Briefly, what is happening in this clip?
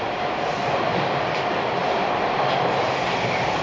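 Bombardier T1 subway train running through a tunnel, heard from inside the car: a steady rumble of wheels on rail with a faint whine held over it.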